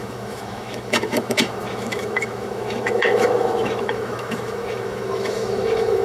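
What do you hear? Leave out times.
Small clicks and taps as a metal jig and a pen are handled and set down on the bench, in a few clusters.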